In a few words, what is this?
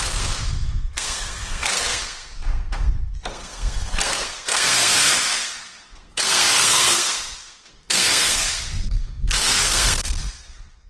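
impact wrench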